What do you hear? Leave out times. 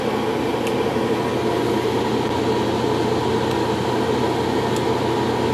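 Cooling blower of an 8877 (3CX1500) valve RF amplifier running steadily, with a low hum under it.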